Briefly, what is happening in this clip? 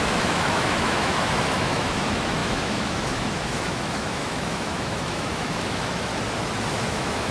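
Steady, even rushing outdoor noise with no clear single source.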